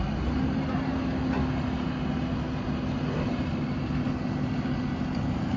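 Large engine running steadily; a steady low hum sets in about half a second in and holds.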